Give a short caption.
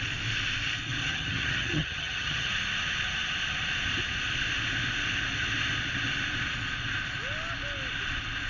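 A moving car's steady road and wind noise, picked up by a camera over the bonnet: a low rumble with a hiss above it that fades and returns a few times.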